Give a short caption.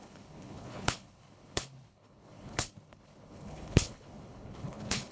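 Plastic bubble wrap being popped one bubble at a time between the thumbs.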